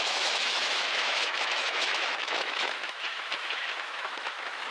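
Storm noise near a tornado: a steady rushing hiss dense with fine crackles, from wind and rain, easing a little toward the end.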